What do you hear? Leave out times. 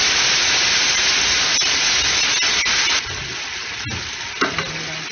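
Teriyaki sauce of soy sauce, rice wine and sugar poured into a hot pan around a seared salmon steak, sizzling loudly and steadily.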